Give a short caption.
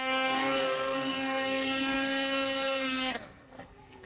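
Snowmobile engine revving up and down.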